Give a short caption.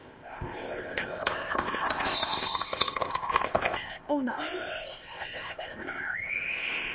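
Youth football players' helmets and pads clattering in a quick run of sharp knocks amid shouting.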